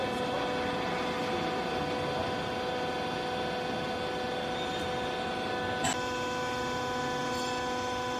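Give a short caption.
Hydraulic baler's electric motor and pump running with a steady hum and whine of several held tones.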